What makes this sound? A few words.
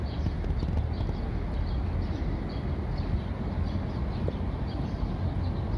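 footsteps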